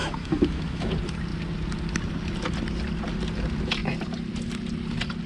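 Small outrigger boat's engine running steadily, a low even hum, with scattered light ticks and patter over it.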